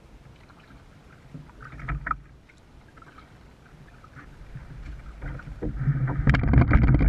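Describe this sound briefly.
Kayak on flat water, heard from a camera on the bow: light lapping and dripping of water against the hull with small ticks from the paddling.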